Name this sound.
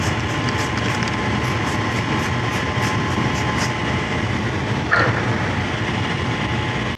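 aerosol can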